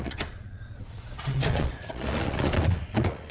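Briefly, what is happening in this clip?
Hard plastic PSA graded-card slabs clacking and sliding against each other as one is set down on a stack and the next is taken off: a few sharp clicks.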